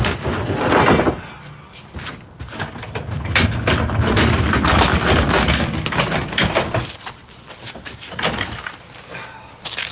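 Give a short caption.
Floor jack being rolled across a plywood floor, its wheels rumbling on the boards, with heavy footsteps.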